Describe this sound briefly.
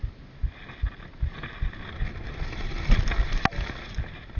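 Mountain bike riding over a rough dirt trail: a steady rumble and rattle from the tyres and frame, with three sharp knocks standing out.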